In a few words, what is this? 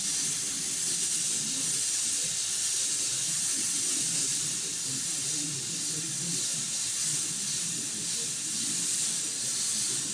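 airbrush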